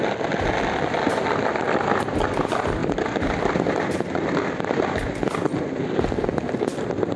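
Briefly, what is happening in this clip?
Many fireworks and firecrackers going off at once: a dense, continuous crackling and popping with louder bangs scattered through it.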